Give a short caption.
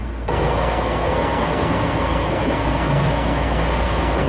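Electric commuter train running along the track beside a station platform.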